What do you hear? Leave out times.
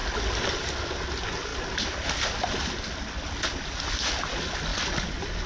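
Creek water rushing and splashing through a freshly breached beaver dam as the held-back water drains downstream, with scattered clicks and knocks throughout.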